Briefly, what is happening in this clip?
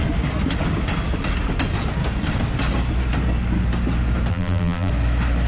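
Southern Railway 4501 steam locomotive passing close by.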